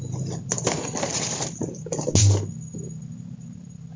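A rustling scrape of about a second, followed by a single sharp knock about two and a half seconds in, over a low steady hum.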